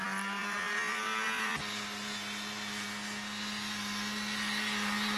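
Snowmobile engine running at steady high revs as the sled drives off through deep powder snow, with one brief click about two seconds in.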